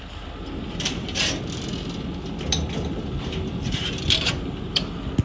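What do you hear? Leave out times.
Truck engine idling steadily.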